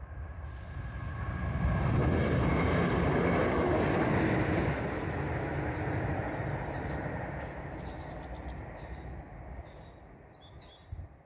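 A train passing through the level crossing at speed: the rumble builds over a couple of seconds, is loudest around two to three seconds in, then slowly fades away. Birds chirp faintly near the end.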